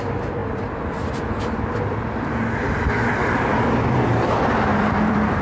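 A car driving past on the street. Its tyre and engine noise swells from about halfway through, peaks shortly before the end, then starts to fade.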